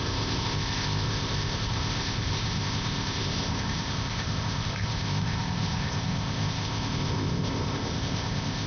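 An engine idling steadily, a continuous low hum whose note shifts slightly about three and a half seconds in.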